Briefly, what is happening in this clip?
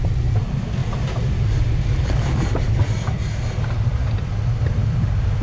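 Rock-crawler engines running at low revs as the buggies creep over rock, a steady low rumble with clicks and knocks over it.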